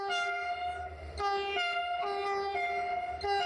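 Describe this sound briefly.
GM diesel locomotive's two-tone horn played as a quick tune of short blasts.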